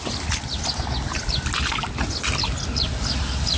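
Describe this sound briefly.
Sloshing and splashing of shallow muddy water as a rubber boot steps through it and hands work through wet rice straw and mud, with short chirps scattered through.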